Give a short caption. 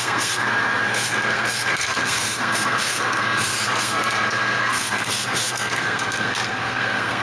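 Aerosol spray can of primer hissing in many short bursts over the steady blowing of a Ryobi heat gun.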